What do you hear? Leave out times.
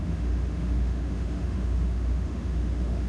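Air-fed paint spray gun hissing in three bursts as the trigger is pulled.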